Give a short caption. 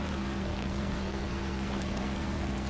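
Steady low droning hum with a few held low tones and a light hiss, even in level throughout, with no rise or fall.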